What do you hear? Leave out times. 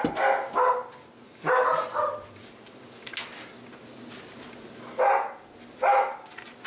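A dog barking repeatedly.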